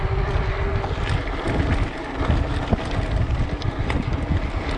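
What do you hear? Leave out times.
Wind buffeting the microphone of an action camera on a moving mountain bike, a continuous rough rumble.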